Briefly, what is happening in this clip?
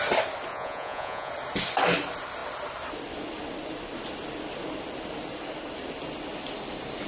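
Automatic antiseptic filling and capping line running.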